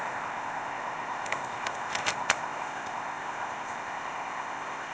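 Steady outdoor background hiss, with a brief cluster of sharp clicks about two seconds in, the last two much louder than the rest.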